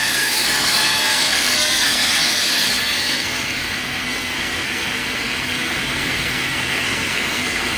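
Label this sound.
circular saw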